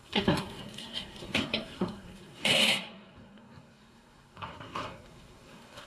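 Steel cooking grate clanking against the rim of a charcoal kettle grill as it is set into place: several metallic knocks, the loudest about three seconds in, with the grate ringing for a few seconds after, then a couple of fainter knocks as it settles.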